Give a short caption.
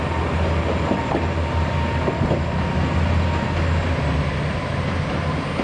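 KiHa 47 diesel railcar pulling out past the platform: its diesel engine drones low and steady while the wheels click over the rail joints.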